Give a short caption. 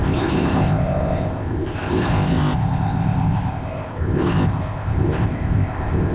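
Engine of a large forklift revving up and down repeatedly while its mast lifts the forks.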